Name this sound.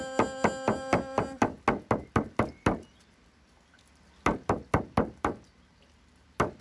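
frame drum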